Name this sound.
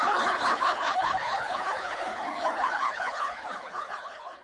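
laughter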